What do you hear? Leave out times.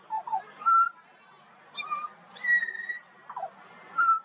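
Juvenile pied butcherbird singing.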